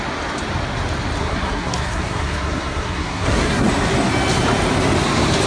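Street ambience: a steady rumble of road traffic, which turns louder and brighter about three and a half seconds in.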